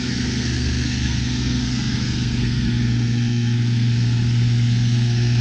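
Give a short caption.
Off-road 4x4 engine revving up and down under load while driving through snow.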